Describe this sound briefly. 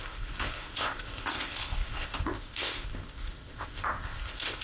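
Wooden branches and poles being handled: irregular knocks, cracks and rustling.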